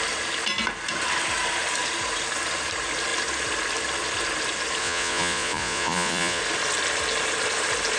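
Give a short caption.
Cubes of beef frying in sunflower oil in a pot, a steady sizzle.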